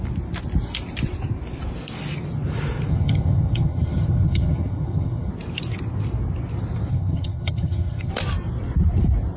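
Multi-tool pliers snipping and clicking on a plastic rod: a scattered series of short, sharp clicks and snips, two of them louder, about halfway through and near the end, over a low background rumble.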